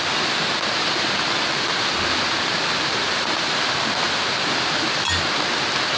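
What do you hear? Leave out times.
Steady rush of flowing water underneath.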